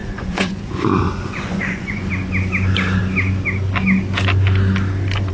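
Two sharp plastic clicks from handling a Titan electric chainsaw's switch and grip, with no motor starting. A bird sings a quick run of about ten descending chirps, a few more faint clicks follow.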